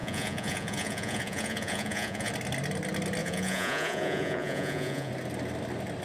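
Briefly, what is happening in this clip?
Performance car engines idling at a loud, steady level, among them a twin-turbo Lamborghini Huracán V10. About half a dozen short throttle blips rise and fall in pitch over the steady running.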